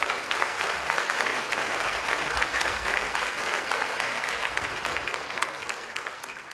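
An audience applauding, a dense patter of many hands clapping that fades away near the end.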